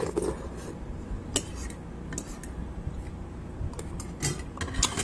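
Metal spoon and fork clinking and scraping now and then against a bowl of noodle soup while eating, in scattered light clicks. A louder cluster of clicks comes near the end.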